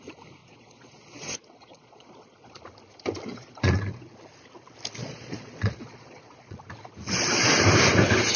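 Dry fish-feed pellets poured out of a woven plastic sack onto a concrete slab: a loud rushing pour about seven and a half seconds in, lasting over a second. Before it come a few short rustles and knocks as the sack is handled and opened.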